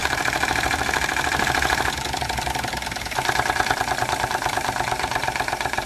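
Antique Bing vertical toy steam engine running fast under steam, with a rapid, steady mechanical beat. It is driving an old Bing transmission by a belt.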